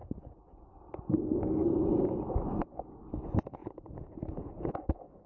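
Underwater sound picked up by a camera just above the seabed: irregular sharp clicks and crackles throughout, with a surge of muffled water noise about one to two and a half seconds in.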